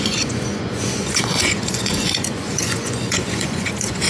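Knife and fork cutting into a pan-fried, breadcrumb-coated sardine: scattered light crackles of the crisp crust and small clinks of the steel cutlery against the ceramic plate.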